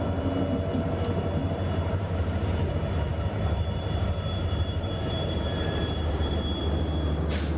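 Diesel locomotive idling close by: a steady low engine hum with a faint high whine over it. A short hiss near the end.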